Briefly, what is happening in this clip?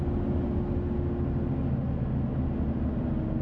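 Volvo B7TL double-decker bus running on the move, heard from inside the bus: its six-cylinder diesel rumbles under a steady whine from the engine cooling fan, loud like a hoover.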